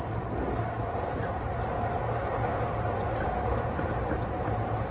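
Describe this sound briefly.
Tokyu new 5000 series electric commuter train running at speed, heard from inside the driver's cab: a steady rumble of wheels on rail.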